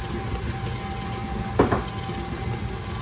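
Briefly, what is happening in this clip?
KitchenAid stand mixer motor running steadily with its beater turning through cookie dough as oats are added.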